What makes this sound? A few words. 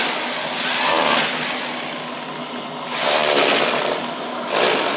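rotary hammer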